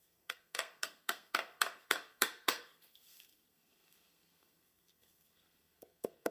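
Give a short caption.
Shoemaker's hammer tapping rapidly on a leather shoe upper on its last, driving lasting tacks around the toe and hammering the lasting margin down.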